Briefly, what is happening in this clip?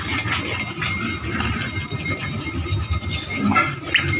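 Light clinks and taps of glass and tableware being handled.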